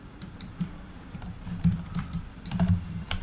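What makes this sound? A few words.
computer keyboard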